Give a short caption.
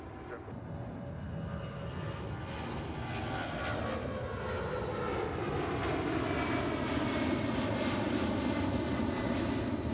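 Twin-engine jet airliners climbing out after takeoff, heard one after the other.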